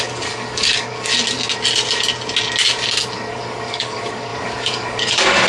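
Small metal computer screws clinking and rattling against each other in irregular, quick clicks as they are sorted through for the right size. A louder rattle comes near the end.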